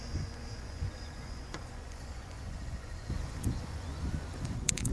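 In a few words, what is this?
drone motor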